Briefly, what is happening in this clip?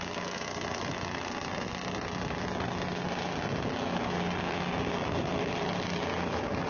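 Vehicle engine droning steadily under road and wind noise while driving, heard from inside the moving vehicle; the engine's pitch drifts a little up and down.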